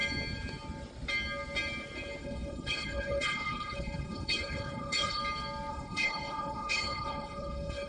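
Locomotive bell ringing in a steady swing, struck in pairs about every second and a half, each strike left ringing with a clear metallic tone. A steady low rumble runs underneath.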